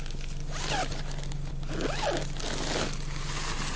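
Zipper of a nylon tent carry bag pulled in three short strokes, with the bag's fabric rustling.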